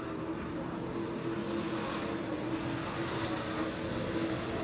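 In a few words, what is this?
race truck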